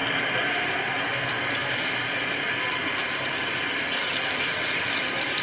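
Gas stove burner hissing steadily under a pot of oil as it heats; an even rushing hiss that starts suddenly and holds at one level.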